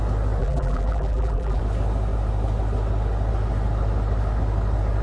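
A cargo boat's engine running steadily, a constant low rumble heard on board.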